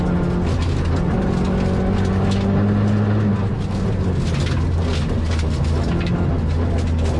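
Rally car engine running hard at a fairly steady pitch, dipping briefly about halfway, with a dense rattle of gravel and stones pelting the car's underside.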